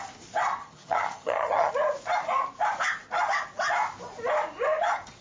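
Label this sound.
dog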